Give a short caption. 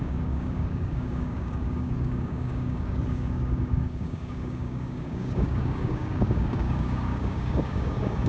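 Boat engine running steadily with a constant low hum, with wind on the microphone.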